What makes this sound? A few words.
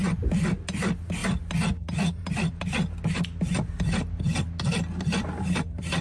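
hoof rasp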